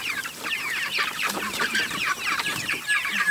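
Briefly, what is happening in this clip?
A flock of young white meat chickens (broilers) calling continuously, a dense chorus of many short overlapping peeps and clucks.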